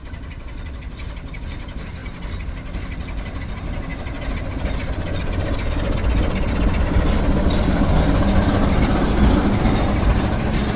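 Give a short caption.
CFR Class 60 (060-DA) diesel-electric locomotive with its Sulzer V12 diesel engine, hauling passenger coaches and drawing near.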